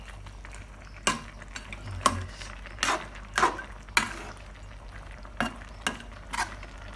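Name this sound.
stirring pan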